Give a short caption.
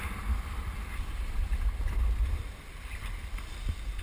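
Wind buffeting a body-mounted camera's microphone, with the hiss of sliding fast over packed snow.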